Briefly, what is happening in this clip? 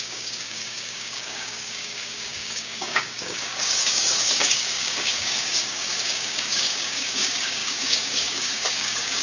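Flour-dredged beef roast sizzling and crackling in hot oil in a skillet over medium-high heat, browning.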